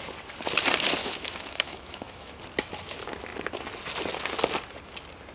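Dry pine branches and twigs being picked up and dragged over a gravel driveway, rustling and scraping in irregular surges, with a couple of sharp clicks.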